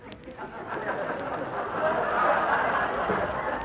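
Studio audience laughing, swelling to a peak about two to three seconds in and then tailing off.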